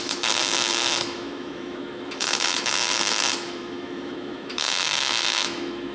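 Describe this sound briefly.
MIG welder putting a series of tack welds along the joint of a sheet-steel replacement gutter.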